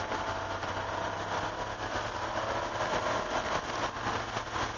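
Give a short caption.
1988 Porsche 911's air-cooled flat-six heard from inside the cabin on a wet track.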